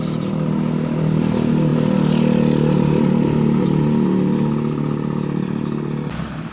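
Motorcycle engine running steadily under way, with a short hiss at the start; it drops off about six seconds in as it eases off.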